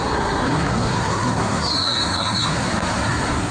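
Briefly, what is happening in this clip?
Birds calling over steady outdoor background noise.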